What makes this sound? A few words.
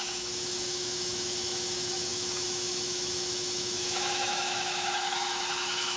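belt grinder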